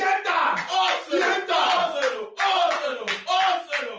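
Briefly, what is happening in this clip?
Several men shouting and yelling over one another in loud, excited celebration of a goal, with a few sharp smacks among the voices.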